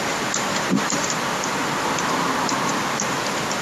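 Computer keyboard typing: about ten separate keystrokes at an uneven pace, with a low thump about a second in, over a steady background hiss.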